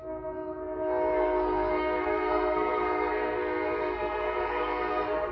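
Diesel locomotive horn on a Vermont Railway freight train sounding one long blast of about five seconds, a chord of several notes, the warning an approaching train gives for a grade crossing.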